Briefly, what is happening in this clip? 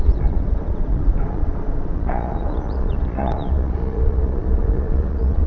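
Outdoor ambience: a steady low rumble of wind on the microphone, with small birds chirping now and then.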